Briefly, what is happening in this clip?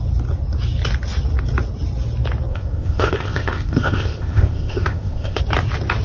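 Pressed baking soda chunks crushed and crumbled between the fingers into loose baking soda powder: soft crunching and crackling, with irregular sharp snaps, over a faint steady low hum.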